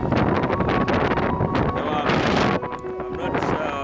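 Wind buffeting the microphone, with indistinct voices of people in the background.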